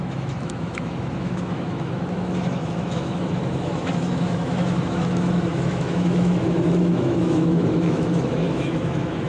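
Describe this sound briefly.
A motor vehicle engine running with a steady low hum.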